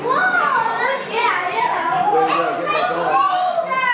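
Several children's voices calling and shouting over one another, high-pitched and excited, with no single clear speaker.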